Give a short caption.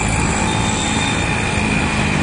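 Steady rumbling noise of road traffic, heaviest in the low end.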